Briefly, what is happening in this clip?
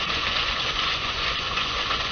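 Steady rain falling, a continuous even hiss with a few faint clicks scattered through it.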